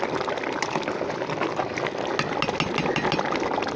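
A pot of biryani rice steaming on the stove with a steady bubbling hiss. About two and a half seconds in comes a quick run of about seven sharp taps, close together.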